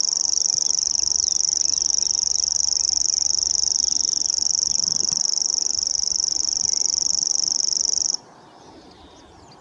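Grasshopper warbler reeling: a high, even, unbroken trill of very rapid pulses that cuts off suddenly about eight and a half seconds in.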